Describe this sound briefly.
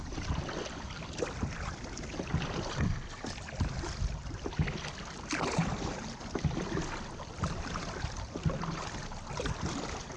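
Kayak paddling on calm water: paddle blades dipping and splashing at an irregular pace, with drips and occasional sharper knocks.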